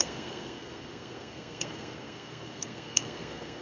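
A few faint computer mouse clicks in near silence: two in quick succession at the start, one a little before two seconds in, and two more around three seconds in.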